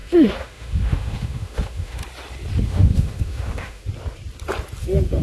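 Steps and crutch tips thudding irregularly on dry, straw-strewn dirt. There is a short falling call about half a second in and a longer wavering call near the end.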